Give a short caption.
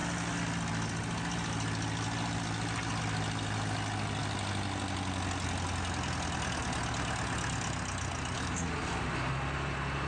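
Antique Ford tractor engine running hard under load as it pulls a weight-transfer sled.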